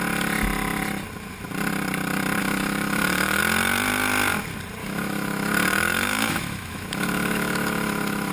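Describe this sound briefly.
Yamaha YFZ450 quad's single-cylinder four-stroke engine under way, heard from the machine, revving up and easing off again and again.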